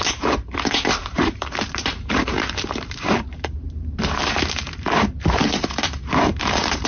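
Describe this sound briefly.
Hands squishing, pressing and stretching a thick, squishy clay slime made of a clear slime base mixed with soft clay, giving dense runs of wet squelches and small bubble pops, broken by a few short pauses.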